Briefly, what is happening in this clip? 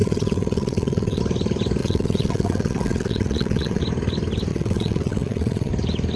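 A small engine running steadily, with runs of faint high chirps over it.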